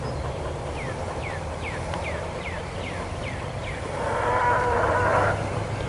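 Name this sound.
birds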